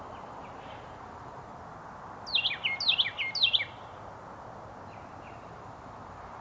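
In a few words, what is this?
container door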